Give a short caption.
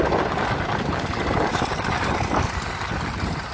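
Diesel tractor engines and a JCB backhoe loader's engine running together as the machines pull a stuck tractor and trolley, a steady low engine clatter throughout.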